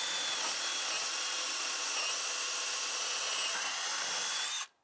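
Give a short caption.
Ryobi ONE+ 18V cordless drill running a 5/16-inch twist bit through a wooden board, at a steady full speed. It runs in four long bursts with brief stops between them.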